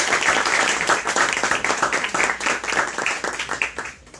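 Small audience applauding, many hands clapping together; the applause dies away about four seconds in.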